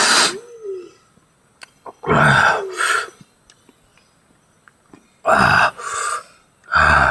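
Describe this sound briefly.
A man gasping and blowing out hard breaths through an open mouth, about a dozen loud bursts in short groups of two or three, some with a voiced 'haa'. It is his reaction to the burn of a mouthful of raw chillies.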